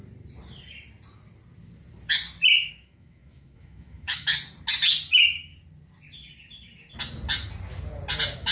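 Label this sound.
bulbul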